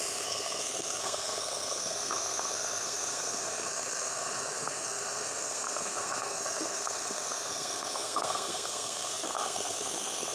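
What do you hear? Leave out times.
Wilesco D14 model stationary steam engine running under steam, a steady hiss of escaping steam that slowly swells and fades.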